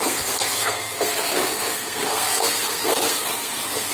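Banana leaves rustling and crinkling as they are pressed against the inside of a pressure cooker to line it, with several sharper crackles.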